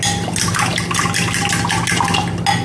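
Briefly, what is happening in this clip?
A small whisk beating a thin egg-and-milk batter in a glass bowl, making rapid, even clicking and tapping against the glass.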